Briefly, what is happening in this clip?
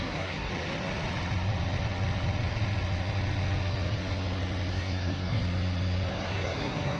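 Small air-cooled single-cylinder motorcycle engine idling steadily on LPG alone, its petrol feed disconnected.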